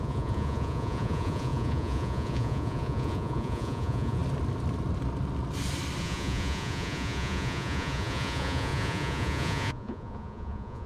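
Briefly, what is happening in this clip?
Onions, garlic and tomato paste sizzling in oil in a Dutch oven as a wooden spoon stirs.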